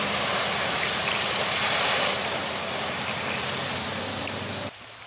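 SUV ploughing through deep floodwater: a dense rush of spraying, churning water and wind on the microphone, with a steady low engine hum underneath. Near the end it cuts off abruptly to a quieter rush of flowing water.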